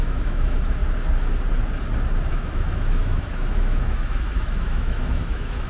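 Steady road traffic on a busy city avenue: a continuous rumble of passing vehicles with no single event standing out.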